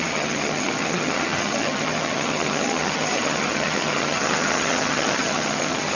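Water running steadily over a low concrete weir into a pool.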